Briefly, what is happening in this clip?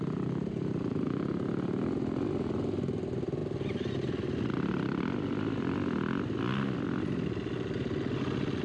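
Dirt bike engine running hard on a motocross track, its pitch climbing and dropping again and again as the rider works the throttle and shifts gears.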